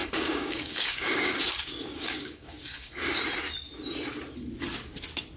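Footsteps on a forest path, with leaf litter and undergrowth rustling underfoot, heard as irregular sharp clicks and rustles.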